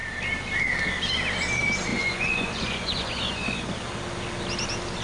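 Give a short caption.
Songbirds singing outdoors.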